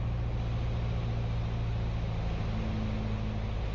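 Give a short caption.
Single-engine light aircraft's piston engine and propeller heard in the cabin, running steadily on final approach.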